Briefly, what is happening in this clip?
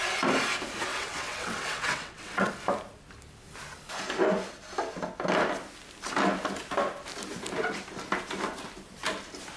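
Repeated clunks, knocks and scraping as book-shaped sculpture pieces are slid and set onto the shelves of a metal shelving unit.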